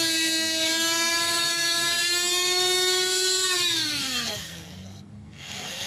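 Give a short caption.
Oscillating multi-tool with a plasterboard cutting blade cutting into plasterboard. Its motor winds up to a steady high whine, dips slightly under the cut.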